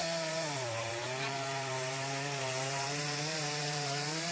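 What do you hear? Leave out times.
Two-stroke chainsaw cutting into the trunk of a large eucalyptus tree.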